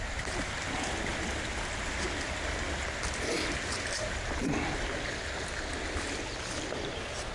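Steady flow of the Schuylkill River along its bank, with scattered footsteps and rustling through leaf litter and undergrowth.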